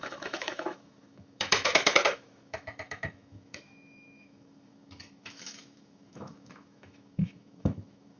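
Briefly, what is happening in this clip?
Electric hand mixer whipping egg whites into stiff meringue.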